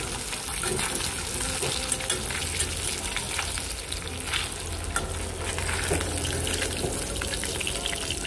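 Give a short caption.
Whole pomfret frying in hot oil in an aluminium kadai.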